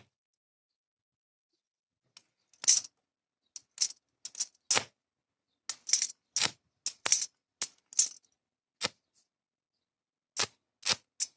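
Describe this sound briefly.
Electric arc from a homemade salt-water welding machine, its rod striking an iron strip.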